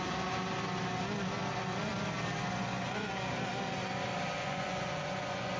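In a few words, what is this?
drone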